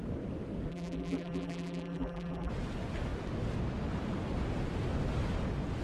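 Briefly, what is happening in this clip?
Loud, steady rush of whitewater rapids heard from a kayak running them, with water and spray buffeting the microphone.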